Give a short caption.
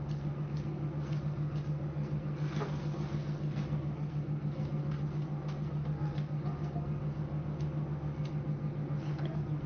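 A steady low hum with a fast, even pulse, with faint knocks and footsteps over it.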